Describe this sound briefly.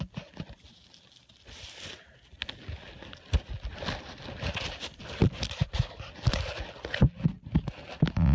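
Rustling, crackling and sharp knocks of grass and leaves brushing against a handheld phone's microphone, with handling bumps.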